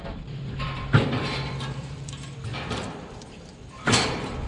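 Sheet-metal clatter and rubbing as a heat pump's condenser fan blade is worked off the fan motor and lifted off the top grille, with a sharp knock about a second in and a louder metallic clank with a short ring about four seconds in.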